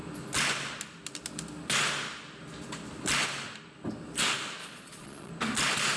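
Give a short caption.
Semi-automatic AR-style rifle fired at a slow, deliberate pace.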